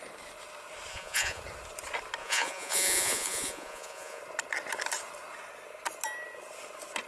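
A scoped hunting rifle being handled: a string of sharp metallic clicks and rattles, the loudest pair a little after two seconds in, followed by a brief scrape and another cluster of clicks near the middle.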